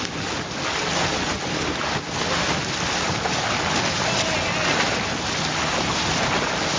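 Wind buffeting the microphone and water rushing past the hull of a motor launch under way, a loud steady noise.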